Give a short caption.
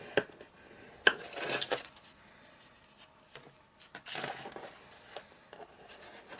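Scoring stylus tapping and scraping along the groove of a scoring board as card stock is scored.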